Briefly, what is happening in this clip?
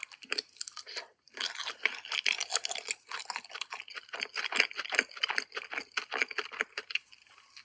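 Close-miked mouth sounds of eating crepe cake: wet chewing and small irregular clicks and smacks, in uneven clusters.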